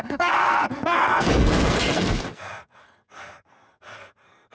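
A man crying out, then, about one and a half seconds in, a loud crash of glass jars and bottles smashing as he falls into a shelf. A few small clinks of falling pieces follow.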